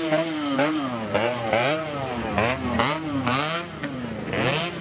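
Yamaha RX-King 135 cc two-stroke motorcycle engines revved hard in quick, repeated throttle blips, the pitch climbing and dropping over and over, with more than one engine going at once.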